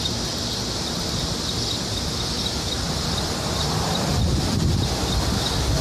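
Steady high-pitched chorus of insects, such as crickets, with a regular chirp pulsing through it. A few low thuds come about two-thirds of the way through.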